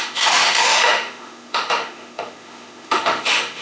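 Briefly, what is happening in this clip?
Pneumatic impact gun run in short, gentle bursts to snug down screws.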